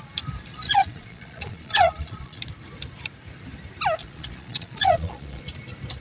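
Grey francolin calling: five short whistled notes, each sliding steeply down in pitch, about one a second with a longer gap in the middle. Scattered sharp clicks and a low rumble lie underneath.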